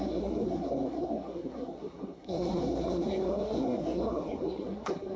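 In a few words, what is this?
background noise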